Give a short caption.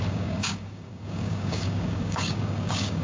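Knife cutting queen fish fillets on a cutting board: scattered light taps and knocks of the blade and the handled fish over a steady low hum.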